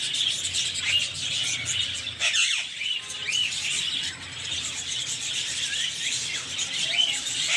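A shop full of caged parakeets calling at once: a dense, steady chatter of high chirps with many short calls that rise and fall in pitch, repeating all through.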